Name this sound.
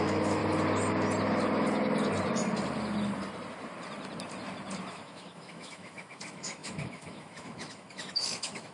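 hummingbird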